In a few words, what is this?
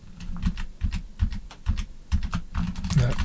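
keyboard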